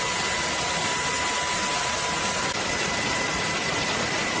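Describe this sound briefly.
Steady, even noise with a thin, high steady whine, unchanging throughout.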